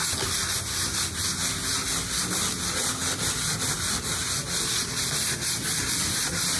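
Sandpaper on a hand sanding block rubbing over dried gesso on an aluminum panel, worked in quick, steady circular strokes. The surface is being wet-sanded with a little water to take down the rough brush texture of eight gesso coats.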